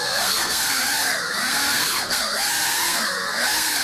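GEPRC CineLog35 cinewhoop's motors and propellers whining in flight. The pitch swings up and down about once a second as the throttle changes.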